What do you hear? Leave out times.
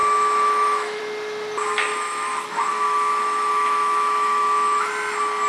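Electric hydraulic pump of a 1/14 scale RC hydraulic excavator running with a steady whine, with higher tones that step and shift as the hydraulic valves work the grab.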